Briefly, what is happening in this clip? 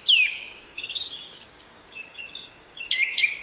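Birds singing.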